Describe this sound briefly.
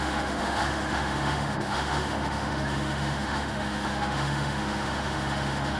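Versatile 800 four-wheel-drive tractor's diesel engine running at low speed as it drives slowly up onto a lowboy trailer.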